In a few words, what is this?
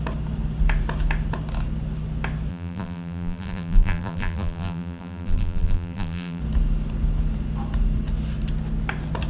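computer keyboard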